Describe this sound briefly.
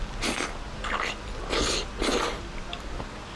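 Close-up mouth sounds of a person chewing a bite of chicken adobo with rice eaten by hand.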